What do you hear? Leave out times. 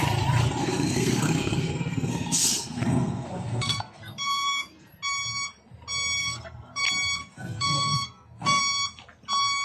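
Ten-wheeler dump truck's diesel engine running as it backs up.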